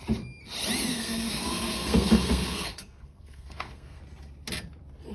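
Cordless drill/driver running for about two seconds, spinning up as it backs out a screw holding the headliner trim in a Chevy C10 cab. A single short click comes before it and another near the end.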